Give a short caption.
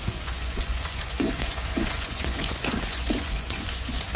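Chopped onions sizzling in hot mustard oil in a clay kadhai, with a steady hiss and several short scrapes of the spatula as they are stirred.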